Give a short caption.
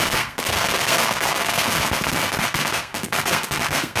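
Ghengis Fireworks Mega Eruption firework fountain spraying sparks with a hissing crackle.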